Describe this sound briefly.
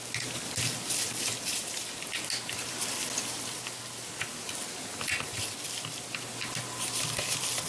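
Scattered light clicks and ticks of a small screwdriver working the tiny screws out of a Canon EOS 60D's bottom plate, with handling of the camera body, over a faint steady low hum.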